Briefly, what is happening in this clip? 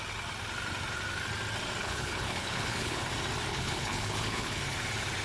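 Police motorcycle engine running as the bike rides along.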